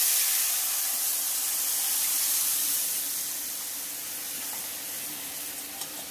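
Loud hiss and sizzle of liquid dal being poured into hot mustard oil with frying whole spices, slowly dying down as the oil cools under it.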